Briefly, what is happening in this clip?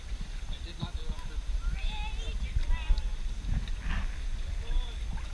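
Shallow stream water running and splashing around inner tubes drifting downstream, with a steady low rumble on the action camera's microphone.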